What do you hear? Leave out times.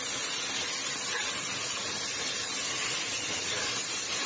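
Steady sizzling hiss of chopped tomatoes, onions and green chillies frying in hot oil, with a few faint scrapes of a metal spoon stirring in the pot.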